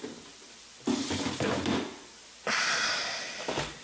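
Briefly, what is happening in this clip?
Cardboard trading-card boxes being handled: a taped shipping case opened and shrink-wrapped hobby boxes lifted out and set down, with irregular rubbing and scraping of cardboard and plastic wrap and a few sharp knocks as boxes touch the table.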